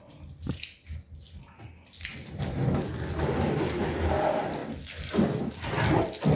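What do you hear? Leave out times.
Water from a garden hose splashing onto and running off a black plastic doghouse as it is rinsed.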